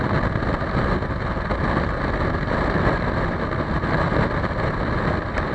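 Motorcycle under way on a wet road: a steady rush of wind and road noise with the engine running underneath.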